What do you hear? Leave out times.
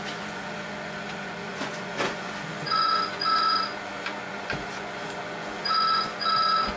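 A telephone ringing with a double-ring cadence.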